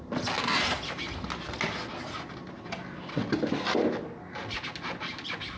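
Handling noise from unpacking a PC case: the styrofoam packing and plastic wrap scrape and rustle against the case. There is a sharp knock about two seconds in and a louder one about four seconds in.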